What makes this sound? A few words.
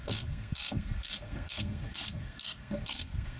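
ratchet wrench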